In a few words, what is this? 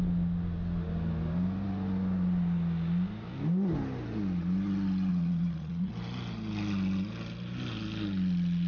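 car engine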